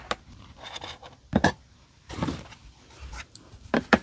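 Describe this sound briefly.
Paper stickers handled close to the microphone. First a run of light clicks and taps as a stack of cut-out stickers is flipped through.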